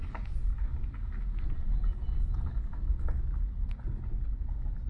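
Car driving, heard from inside the cabin: a steady low rumble of engine and tyres on the road, with scattered light clicks and knocks.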